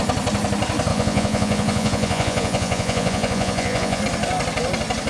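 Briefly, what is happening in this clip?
Small-scale steam traction engine running as it drives along, with a rapid, even beat.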